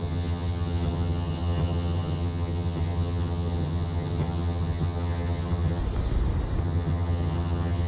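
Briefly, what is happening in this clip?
Crickets and other insects chirping steadily, with short trills coming and going, over a low steady rumble.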